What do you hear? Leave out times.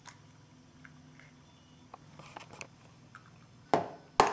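Eggs being cracked into a plastic container of dry mix: a few small eggshell clicks.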